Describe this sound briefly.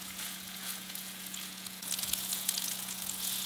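Small egg-batter pancakes frying in oil in a nonstick frying pan: a steady sizzle that grows louder, with scattered clicks.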